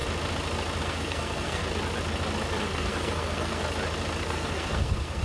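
Large bus's diesel engine idling steadily, a low rumble.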